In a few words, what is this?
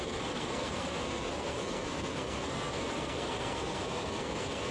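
creek water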